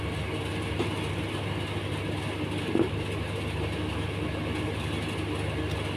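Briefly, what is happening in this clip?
A steady low hum that holds at one level throughout.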